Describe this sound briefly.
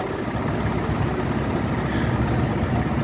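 Tour riverboat's engine running, a steady low rumble.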